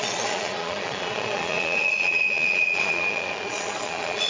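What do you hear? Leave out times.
Freight train of covered hopper cars rolling past on a curve, steel wheels squealing against the rail over a steady rumble and clatter. The squeal shifts pitch.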